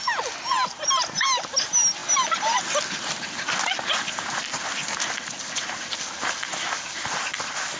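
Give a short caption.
Bohemian Shepherd (Chodský pes) puppies whining and yipping in play.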